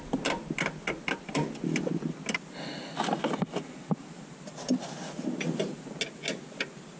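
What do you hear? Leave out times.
Irregular sharp metallic clicks and taps of a small wrench on the brake line fittings of the master cylinder as they are fitted and tightened.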